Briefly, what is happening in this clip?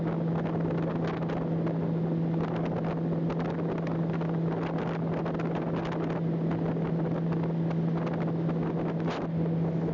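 Jet boat engine running at a steady cruising speed: a constant droning hum over the rush of water.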